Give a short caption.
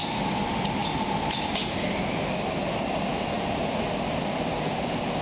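Wide industrial sheeter and cutter running through a roll, feeding and cutting sheets automatically. It makes a steady, loud mechanical noise.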